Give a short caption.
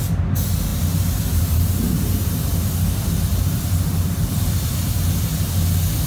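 Paint spray gun hissing steadily as it lays a coat of base colour onto a car body, cutting out briefly a few times. A steady low hum runs underneath.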